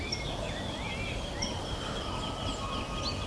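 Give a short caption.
Outdoor bird chorus: many small birds chirping and whistling at scattered moments.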